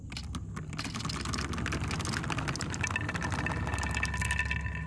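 Many glass marbles rolling and clacking along marble-run tracks of wood and plastic: a low rolling rumble under dense, rapid clicks. A few steady high tones join about three seconds in.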